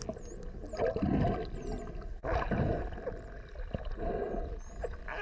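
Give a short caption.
Bottlenose dolphins whistling underwater: many high, overlapping whistles sweeping up and down in pitch, with scattered clicks.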